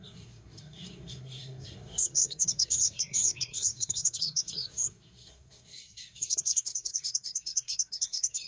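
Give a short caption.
Kolibri wulung (sunbird) singing in bouts of rapid, high twittering.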